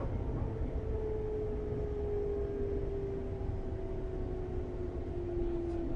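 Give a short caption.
Running noise inside a JR 211 series 5000-subseries electric train: a steady rumble of wheels on rail with a few knocks over rail joints, and a motor whine that falls steadily in pitch as the train slows.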